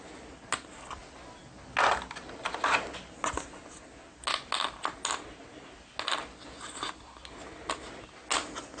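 Board-game tokens being handled and set down on a table: scattered, irregular sharp clicks and taps, some in quick clusters of two or three.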